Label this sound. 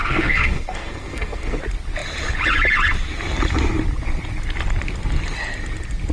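water lapping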